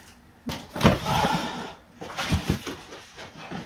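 Handling noise from unpacking: a rustling scrape about a second in as boxed accessories move against the cardboard shipping box, then a few light knocks of box against box as one is lifted out.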